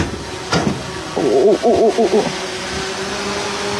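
Two short knocks, then a person's voice for about a second, over a steady background hum at a building site.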